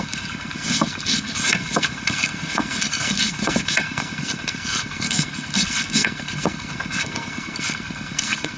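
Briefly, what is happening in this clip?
Kitchen knife cutting green mango on a wooden chopping board.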